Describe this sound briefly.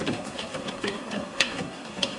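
Irregular light clicks and rustles of gloved hands handling small steel steering parts, fitting a clevis onto a threaded steering stud.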